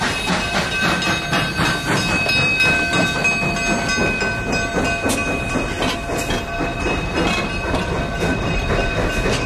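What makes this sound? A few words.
steam locomotive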